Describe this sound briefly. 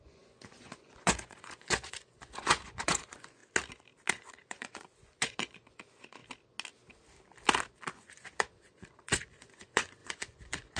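Plastic DVD cases being handled and opened, giving irregular sharp clicks and snaps with handling noise in between.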